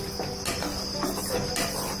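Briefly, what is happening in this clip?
Spatula stirring thin gravy in a kadhai, with a few light knocks against the pan, over a steady high cricket trill in the background.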